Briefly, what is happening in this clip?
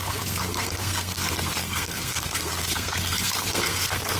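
Muddy water sloshing and splashing as a wooden ladder harrow is dragged through a flooded rice paddy by a person wading knee-deep, with scattered small splashes.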